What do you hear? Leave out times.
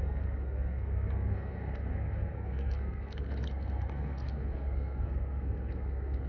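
Steady low background rumble, with faint wet clicks from someone chewing a mouthful of sandwich.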